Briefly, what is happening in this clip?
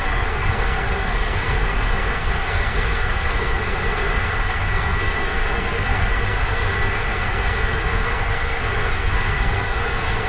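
Steady low rumble and hiss of the recording's background noise on an open microphone, with a faint steady high-pitched tone running through it and no distinct events.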